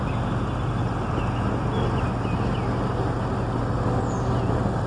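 Car engine idling with a steady low hum, with a few faint bird chirps over it.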